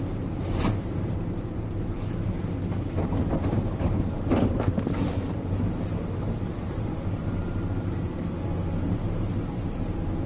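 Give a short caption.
Sumitomo 490 excavator's diesel engine and hydraulics running under load, heard from inside the cab as it digs, swings and loads soil, with a steady drone whose pitch shifts with the work.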